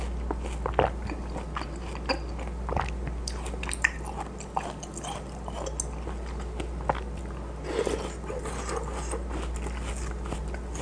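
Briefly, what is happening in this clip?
Close-up biting and chewing of juicy watermelon pieces from watermelon hwachae: wet crunches and mouth clicks scattered irregularly. A steady low hum runs underneath.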